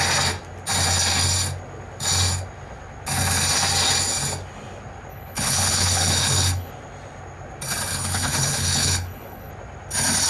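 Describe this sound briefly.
A hand-held turning tool cutting the outside of a spinning wooden cup blank on a lathe.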